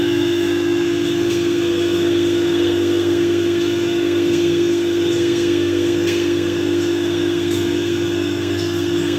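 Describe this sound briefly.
A steady mechanical hum with a strong, constant low drone, like a running appliance such as an air conditioner or fan.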